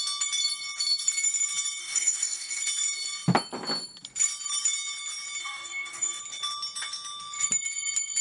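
Small bells shaken and ringing, many overlapping high tones struck again and again. The ringing breaks off briefly about three and a half seconds in, where a short low sound is heard, then resumes.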